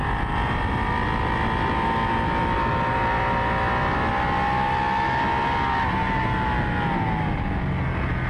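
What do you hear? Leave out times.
Ducati 1199 Panigale's Superquadro V-twin engine running hard, heard from on board the bike.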